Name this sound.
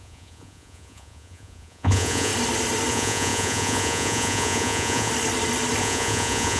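washing machine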